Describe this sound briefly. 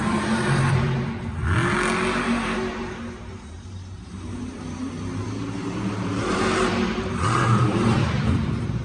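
Monster truck engine revving hard, several times over, each rev a sharp climb in pitch.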